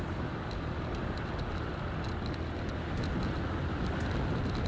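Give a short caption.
Steady wind rush over the microphone of a motorcycle moving at road speed, with the motorcycle's engine and road noise underneath.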